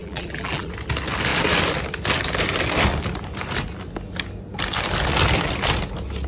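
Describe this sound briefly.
Packing material rustling and crinkling as it is handled in a delivery box.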